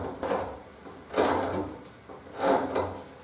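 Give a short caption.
Carving chisel pushed by hand through cherry wood, paring the edge of a carved leaf in a series of short scraping cuts.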